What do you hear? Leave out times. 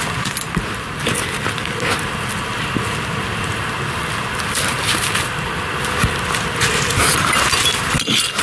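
A small hand hoe-and-fork digging tool chopping and scraping into stony, sandy soil, its metal blade clinking on pebbles and rock fragments.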